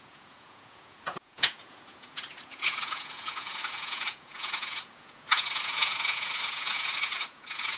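Two sharp snips as side cutters clip the unused feet off a metal watch dial, then the cut stubs on the dial's back are filed flush with a flat hand file: several runs of quick rasping strokes with short pauses between them.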